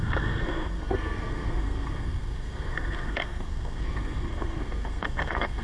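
Wind rumbling on the microphone, with a few light clicks and knocks: a sharp one about three seconds in and a quick cluster near the end.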